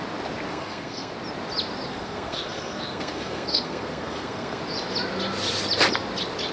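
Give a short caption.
Birds giving many short, high chirps over a steady background hiss.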